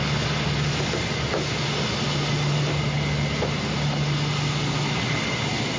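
Steady vehicle running noise: an even rush with a low hum underneath, holding level with no break.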